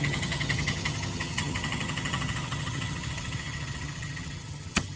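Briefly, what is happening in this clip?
Sharp chops of a large knife into a big catla fish on a wooden log block.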